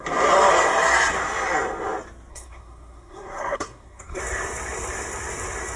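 A wood lathe's tool rest being slid along the bed and set in place: a loud metal scraping for about two seconds, then a couple of sharp clunks. A steady rushing noise sets in about four seconds in.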